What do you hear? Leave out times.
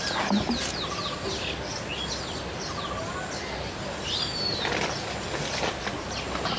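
Birds chirping on and off over a steady high-pitched insect buzz, with a few sharp knocks.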